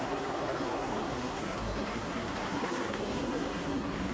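CSX double-stack intermodal container cars rolling past: a steady noise of steel wheels on the rails.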